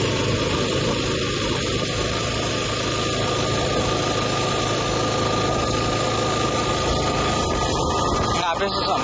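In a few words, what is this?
motorcycle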